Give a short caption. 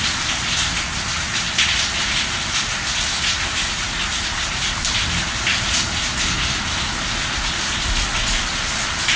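Steady rain falling during a thunderstorm: a dense, even hiss with many separate drop hits through it.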